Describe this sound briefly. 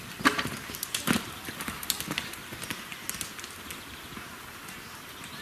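Hoofbeats of a horse cantering on a sand arena, soft, irregular thuds.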